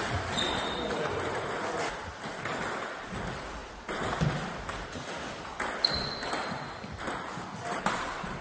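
Table tennis ball tapping off paddles and the table, a handful of sharp clicks spread irregularly, with two short high squeaks.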